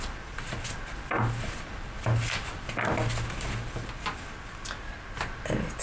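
A tarot card deck being handled: quiet, scattered taps and rubs of the cards in the hands, with the deck set down on a cloth-covered table near the end.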